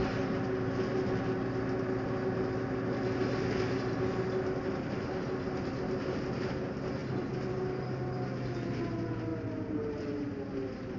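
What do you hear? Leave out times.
Leyland Lynx single-decker bus's diesel engine running steadily under way.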